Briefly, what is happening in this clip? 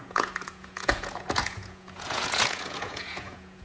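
Clear plastic bag around a spool of ABS 3D-printer filament being slit with a utility knife and pulled off, crinkling and rustling, with a few sharp clicks and taps.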